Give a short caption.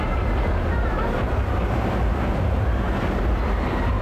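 Onboard sound of the Big Splash water ride in motion.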